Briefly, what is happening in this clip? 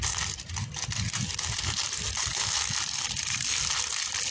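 A thin plastic bag of airsoft BBs crinkling and rustling in the hands as it is pinched and opened.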